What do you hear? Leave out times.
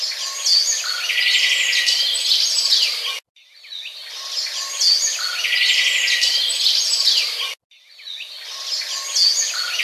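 A short recording of birds and insects chirping, looped.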